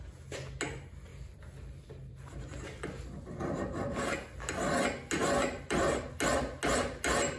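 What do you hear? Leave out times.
Hand file pushed in repeated rasping strokes across the edge of a steel axe blade clamped in a vise, reprofiling the bevel.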